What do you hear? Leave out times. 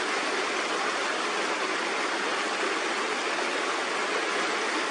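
Shallow river water rushing and splashing over rocks, a steady, even rush.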